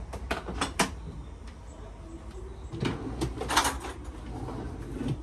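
Kitchen handling sounds while cooking: a few irregular sharp knocks and clicks of cookware, cupboard doors or utensils being moved and set down.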